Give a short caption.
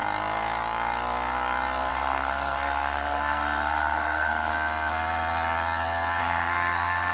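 Two-stroke motorized-bicycle engine running while under way.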